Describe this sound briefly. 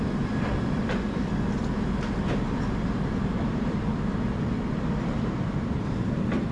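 A train passing on the adjacent track with a steady rumble.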